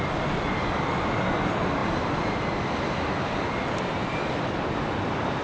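Jet airliner engines running steadily: a constant rush with a faint high whine.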